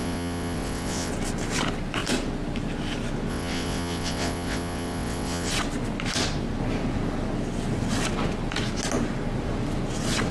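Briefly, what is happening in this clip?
Stack of Pokémon trading cards being flipped through by hand, one card at a time: soft card-on-card flicks and slaps at irregular intervals.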